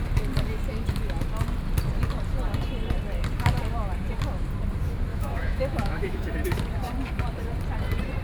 Dayong Rd., Yancheng Dist. - At the roadside
At the roadside, Play basketball, The pedestrian, Traffic Sound